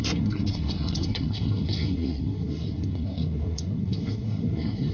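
Steady low diesel engine rumble heard from inside a car, with a few light clicks and one sharper knock about a second in.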